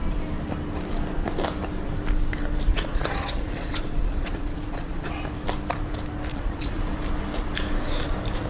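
Close-miked chewing of spicy fried chicken coated in creamy sauce: a run of scattered short crisp clicks and mouth noises, picked up by an earphone's inline microphone.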